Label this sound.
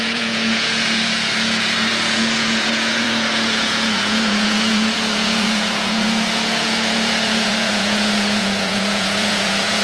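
tractor engine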